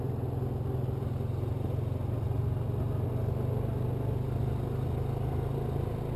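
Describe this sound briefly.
Honda ATV engine running steadily while riding along a dirt logging road.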